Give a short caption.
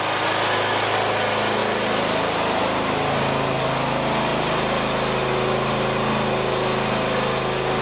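Riding lawn tractor engines running steadily.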